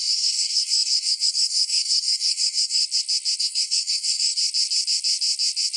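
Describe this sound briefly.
Cicadas calling: a steady, high-pitched, rapidly pulsing buzz that keeps on without a break.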